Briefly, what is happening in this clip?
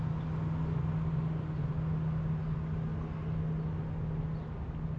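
City street traffic noise.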